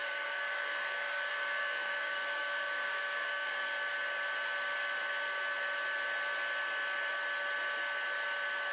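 Electric heat gun running steadily with a constant whine over a rush of air, blowing hot air onto an aluminum crankcase to expand it before a ball bearing is pressed in.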